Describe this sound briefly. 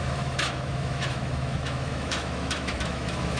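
Bantam truck crane's six-cylinder gasoline engine running steadily as the cable-hoisted boom is lowered, with a steady higher whine alongside for much of the time and a few short high squeals.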